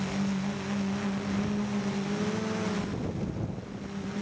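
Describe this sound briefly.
Gaui 330X quadcopter's four brushless motors and propellers whining in flight, heard close up from the aircraft itself. Several steady tones rise and fall a few times as the motors speed up and slow down.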